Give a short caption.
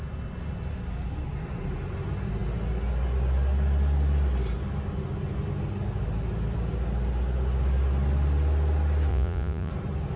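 Bus engine and running gear heard from inside the passenger saloon while the bus drives.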